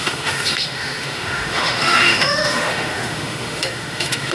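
Metal ladle scraping and turning cooked biryani rice in a large aluminium pot after its dum, with a few sharp knocks of the ladle against the pot, the loudest near the end.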